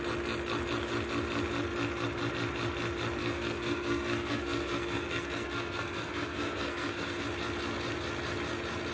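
Milling machine running with a disc-type gear-milling cutter cutting a tooth slot into a duralumin spur-gear blank: a steady machine hum with a constant tone and a fast, even pulsing.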